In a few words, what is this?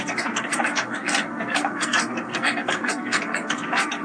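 clock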